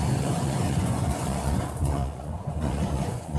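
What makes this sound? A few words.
vehicle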